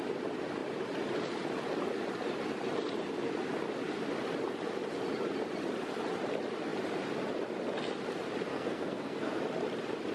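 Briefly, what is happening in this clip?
Steady rushing noise of wind and rough river water as a passenger launch ploughs through the waves, its bow throwing spray.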